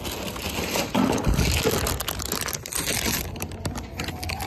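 Plastic bag of breakfast cereal crinkling and rustling as it is handled, with a dull knock about a second in.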